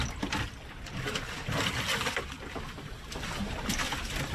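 A few knocks and clatters as lobsters and gear are handled in a fiberglass hatch on a small boat, over steady wind and water noise.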